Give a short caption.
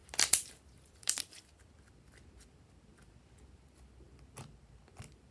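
Small plastic containers being handled and opened, with sharp clicks and rattles, and small plastic charms and beads tipped out onto trays of slime.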